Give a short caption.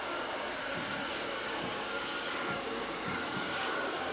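Steady background noise: an even rumble and hiss with no distinct events.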